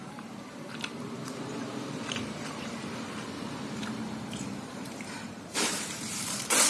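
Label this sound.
plastic bag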